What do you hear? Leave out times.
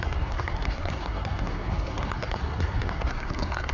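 Spring rain falling on a shallow pond: a steady patter of raindrops on the water, with many small separate drop hits, over a steady low rumble.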